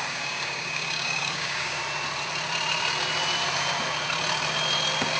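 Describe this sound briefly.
Toyota FJ40 Land Cruiser's engine running at low revs as it crawls over creek rocks, growing slightly louder.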